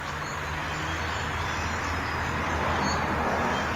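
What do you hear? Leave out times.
Steady outdoor background noise: a low, even hum with a soft hiss over it and no distinct events.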